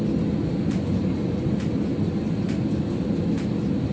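Cabin noise of a Citilink Airbus A320 jet airliner on final approach just before touchdown: a steady low rumble of engines and airflow. Faint ticks come about once a second.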